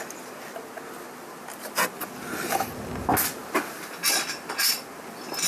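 Metal hand tools and bolts being handled while fitting a water pump: a handful of sharp clinks and light scrapes, the loudest in the second half.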